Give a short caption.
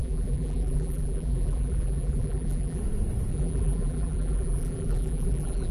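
Steady low outdoor rumble that wavers slightly in level, with a thin steady high-pitched whine above it.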